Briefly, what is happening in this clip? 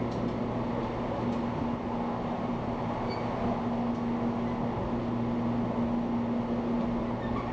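JNR 183/189-series electric multiple unit running at speed, heard from the vestibule deck: a steady traction-motor whine over the rumble of wheels on track, with scattered rail-joint clicks.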